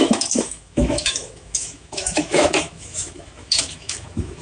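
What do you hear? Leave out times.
Cooking oil pouring in a thin stream into a heated steel kadai, with dripping and irregular light crackling from the hot pan. There are a few louder knocks.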